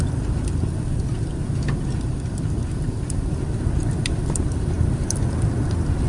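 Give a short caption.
Wood fire burning in an open fireplace: a steady low rumble from the flames, with scattered sharp crackles and pops from the burning logs.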